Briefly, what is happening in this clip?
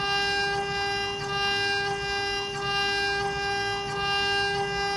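StyleCNC STM1325 CNC router's spindle running at a steady high pitched whine while its bit carves a 3D relief into a wooden board. A low uneven rumble from the cutting runs underneath.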